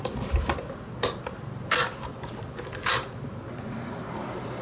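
Electric point machines on Kato Unitrack HO-gauge turnouts snapping over: three sharp mechanical clicks, the two loudest about a second apart. A faint steady hum sets in after them.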